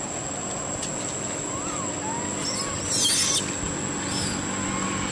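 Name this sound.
animal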